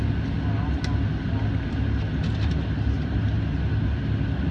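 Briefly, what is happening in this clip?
Steady cabin noise of an airliner taxiing, heard from inside the cabin: the jet engines at low power give a low, even hum with a thin steady whine above it. A few faint clicks are heard now and then.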